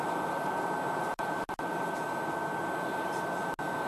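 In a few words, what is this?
airplane cabin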